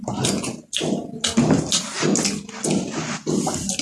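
Chewing and lip-smacking of a person eating rice and curry with her hand: an irregular string of short smacks and clicks.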